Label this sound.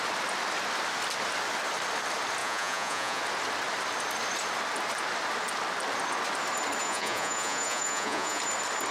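rain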